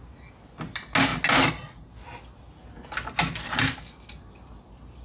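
Kitchenware being handled on a plastic tray while dry yeast is tipped into a plastic mixing bowl: two sharp clattering knocks about a second in, then a cluster of lighter knocks and rattles around three and a half seconds in.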